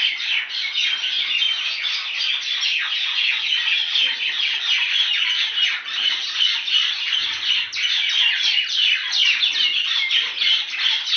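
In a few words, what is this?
birds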